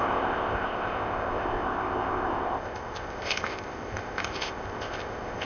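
A train passing with a steady rolling rush of noise that cuts off suddenly about halfway through. After that there is a much quieter background with a few short, high chirps.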